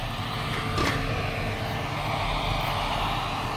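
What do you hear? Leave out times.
Hot air rework station blowing a steady hiss of hot air over a laptop motherboard's AMD CPU, reflowing the solder balls under the chip, which the repairer suspects are cracked and cold.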